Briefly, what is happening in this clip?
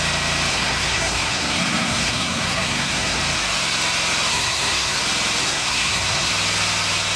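Blown polystyrene-bead cavity wall insulation being injected through a hose into a brick wall: a steady rushing hiss over the low hum of the blowing machine.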